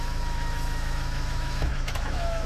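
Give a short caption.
Electric window motor in the door of a 2009 SsangYong Actyon Sports whining as the glass travels, in two runs.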